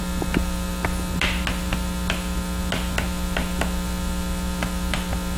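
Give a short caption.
Steady electrical mains hum, with scattered short taps and clicks of chalk writing on a blackboard.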